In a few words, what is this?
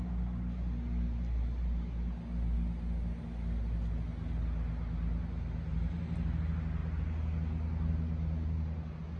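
vehicle engine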